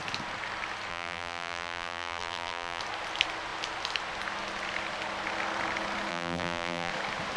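Steady rain falling, a constant hiss with scattered sharp ticks of individual drops striking close to the microphone.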